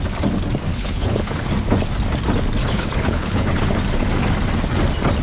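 Horse-drawn stagecoach rolling along a dirt trail: a steady rumble and rattle from the wooden coach and its wheels, with the team's hooves clopping.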